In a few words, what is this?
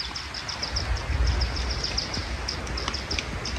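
bird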